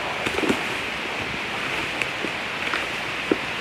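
Bubble wrap around a boxed label printer being handled, giving scattered faint crinkles and clicks over a steady hiss.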